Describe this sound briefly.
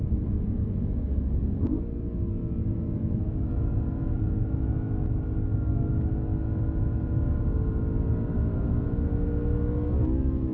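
BMW M3 E92's V8 engine heard from inside the cabin, pulling on track with its pitch climbing in long sweeps.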